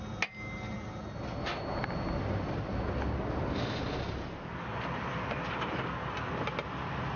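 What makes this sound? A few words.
hammer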